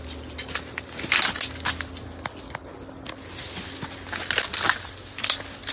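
Footsteps on a dirt path strewn with dry cane stalks and leaves, crunching and snapping in irregular crackles, loudest about a second in and again near the end.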